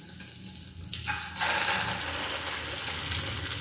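Egg-coated vegetable cutlets sizzling in shallow oil in a frying pan: the sizzle rises a little over a second in as a cutlet goes into the hot oil, then holds steady.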